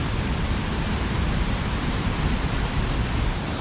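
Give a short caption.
Steady rush of Frying Pan Creek, a glacier-fed mountain creek, growing gradually louder.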